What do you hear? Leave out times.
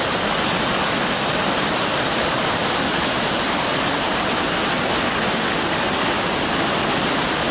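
Waterfall: white water tumbling down over boulders, a steady, loud rushing that does not change.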